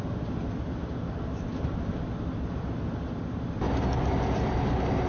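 Steady engine and road rumble inside a moving lorry's cab at motorway speed. About four seconds in, the rumble steps up to a louder, fuller sound.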